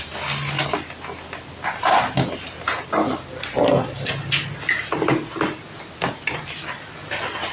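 Irregular clicks and knocks of a wrench and metal and plastic parts being handled while a pipe fitting is tightened on a submersible water pump, with a few sharper knocks in the middle.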